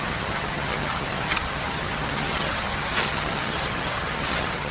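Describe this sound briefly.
Steady rush of a mountain valley stream, with a few short clinks and knocks scattered through it.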